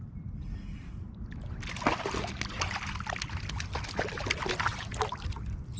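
A small hooked pickerel thrashing and splashing at the water's surface beside a kayak as it is brought in on the line. The splashing starts about one and a half seconds in and goes on irregularly.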